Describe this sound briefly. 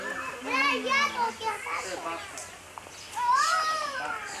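Children's voices chattering and calling out.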